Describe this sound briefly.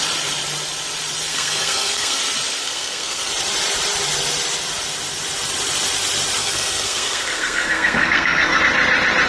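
Homemade band sawmill at work on a teak log: first a wavering, hissing rasp as the blade runs through the wood.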